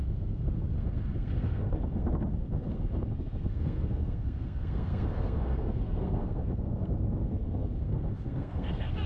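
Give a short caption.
Wind buffeting the microphone with a steady low rumble, over small waves washing up the shore around a beached outrigger boat.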